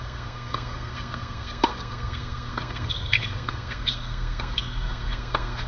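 Tennis ball struck by rackets during a doubles rally: sharp, distant pops every second or so, the loudest about two seconds in, with a few short high squeaks between them.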